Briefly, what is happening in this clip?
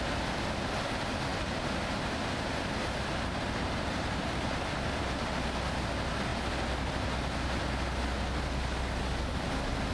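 Loud, steady rushing of whitewater rapids on a steep, boulder-strewn alpine river, a constant noise with no let-up.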